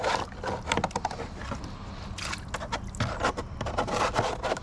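Rainwater being bailed by hand out of a small boat's motor well with a cut-off plastic bottle: irregular scoops and splashes of water, with the plastic knocking against the hull.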